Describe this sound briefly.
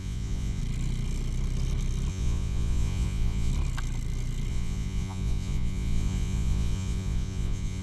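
Engine of an all-wheel-drive off-road motorcycle running steadily under load as it rides through snow, with a few brief dips in level.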